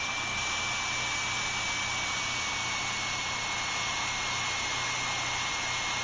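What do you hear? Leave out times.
Jet Central Rabbit SP model turbine engine running at about 100,000 RPM: a steady rushing hiss with a high whine that drifts slightly lower.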